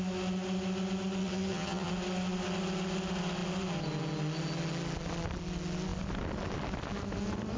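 Multirotor drone's motors and propellers humming steadily. The pitch drops about three and a half seconds in, the hum turns rough and noisy for a couple of seconds, then the pitch rises again near the end.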